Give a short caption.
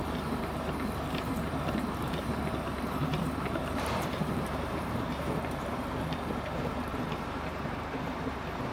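Drilling machine running steadily with a large twist drill cutting into a clamped metal part: an even mechanical noise with a faint high whine through much of it.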